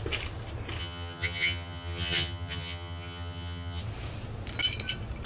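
Light metallic clinks of loose bolts knocking against a metal differential brace held in the hand: two close together about a second in, one ringing clink about a second later, and a quick cluster near the end, over a steady low hum.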